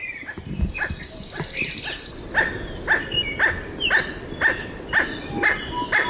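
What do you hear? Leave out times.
Emerald toucanet calling.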